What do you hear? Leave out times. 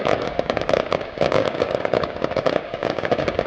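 Fireworks display in a dense barrage: many overlapping bangs and crackles from bursting aerial shells.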